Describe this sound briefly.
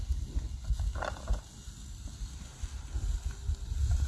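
Food frying in a metal pan over an open twig fire.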